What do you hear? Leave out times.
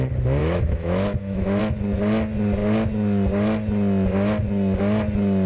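BMW F10 520i's 2.0-litre turbocharged four-cylinder, with the catalytic converter removed, a downpipe and M Performance mufflers, heard from a microphone on the trunk lid.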